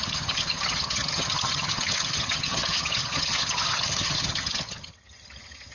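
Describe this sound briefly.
Hot oil and sauce sizzling and bubbling in a wok as soy sauce, sweet soy sauce and oyster sauce cook in leftover garlic-and-ginger frying oil.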